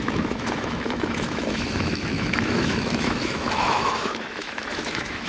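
Mountain bike riding fast down a dirt and rock singletrack. Steady tyre and air rush, with frequent small rattles and clicks from the bike over rough ground.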